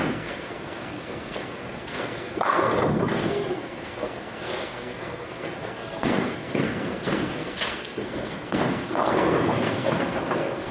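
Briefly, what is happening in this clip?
Bowling alley sound: continuous background chatter of bowlers, broken several times by the thud and crash of bowling balls hitting the lanes and pins.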